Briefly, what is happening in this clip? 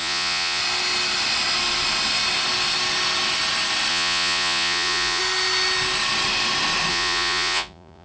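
Cordless drill boring a 3/16-inch pilot hole into the wall.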